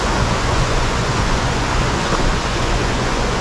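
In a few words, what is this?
river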